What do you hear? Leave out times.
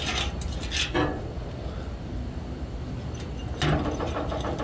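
Electrical wires being pushed through into a metal electrical box, giving small clicks, rattles and scraping of wire against metal.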